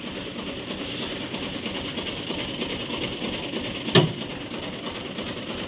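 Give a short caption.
Engine-driven road construction machinery running, with scattered knocks and scrapes.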